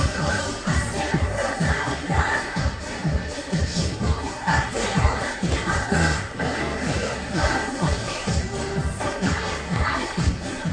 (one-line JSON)
{"title": "Russland, Saratov M.S. Nevskij legt ab", "latitude": "51.53", "longitude": "46.04", "altitude": "68", "timezone": "Europe/Berlin"}